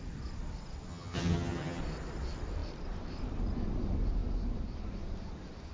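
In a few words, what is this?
gunfire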